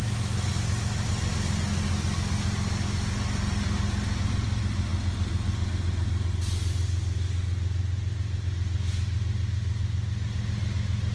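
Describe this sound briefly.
A train passing close by: the steady low rumble of CSX diesel locomotives pulling away, with the passenger cars rolling past on the rails.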